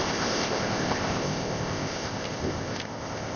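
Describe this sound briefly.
Ocean surf: waves breaking and washing through the shallows in a loud, steady rush.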